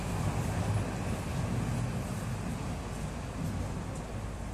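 Steady low rumble and hum inside an 81-760A "Oka" metro car standing at a station platform, easing slightly toward the end.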